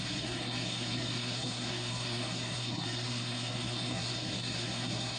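Steady machine hum with a faint high whine and a hiss, from a Zeiss coordinate measuring machine running its probe around a reamed hole.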